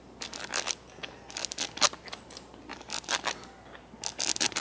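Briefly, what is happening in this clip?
Hand-cranked eggbeater-style drill boring a hole through a birch wood spatula handle with a twist bit: a run of short, irregular scratchy clicks and scrapes as the bit cuts and the gears turn.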